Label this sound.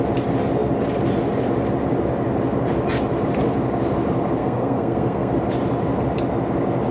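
diesel locomotive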